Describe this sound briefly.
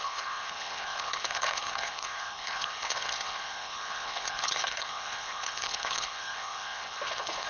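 Printed card stock being folded and creased by hand: irregular crackles, rubs and sharp snaps of the card.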